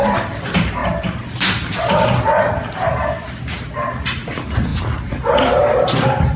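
Young dogs playing rough together, giving many short yips and whimpers, with scuffling and bumps.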